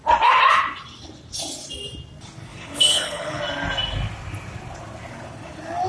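A dog barking: a short burst of two or three loud barks about half a second in. A fainter, longer sound with a steady high tone follows about halfway through.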